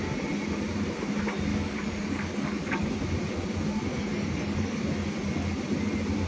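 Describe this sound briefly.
Forestry harvester's diesel engine running steadily under load.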